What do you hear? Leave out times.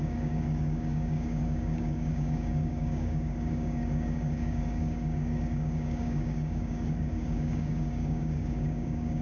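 A boat's engine running steadily, heard from on board.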